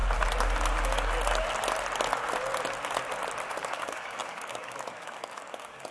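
Audience applauding in a large hall, the clapping fading away. A low rumble dies out about one and a half seconds in.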